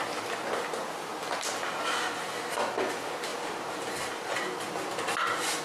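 Scattered small clicks and taps of hands fitting a knock sensor onto the inside of a wooden box lid, with a sharper click about five seconds in.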